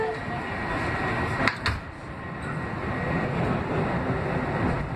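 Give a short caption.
Kawasaki R188 subway car pulling out of a station: running noise from the motors and wheels builds as it gathers speed.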